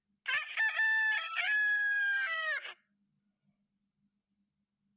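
Rooster crowing once, a cock-a-doodle-doo of about two and a half seconds in a few stepped notes, starting about half a second in.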